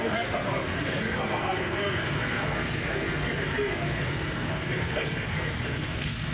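Steel doors of a large powder-coating oven being swung shut, ending in two sharp metallic clacks about a second apart near the end. Under it, a steady low rumble and indistinct voices.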